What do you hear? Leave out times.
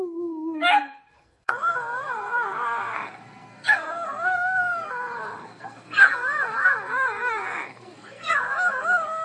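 Puppies howling: a run of short pitched howls and yips, each sliding downward in pitch.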